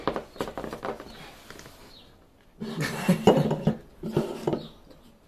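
Clicks, taps and rustles of hands handling a cardboard pizza box and a foam takeaway container of fries, busiest about two and a half to four and a half seconds in.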